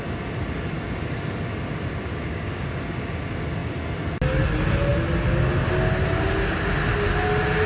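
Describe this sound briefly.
Interior ride noise of a 2006 New Flyer city bus on a wet road: steady rumble and hiss.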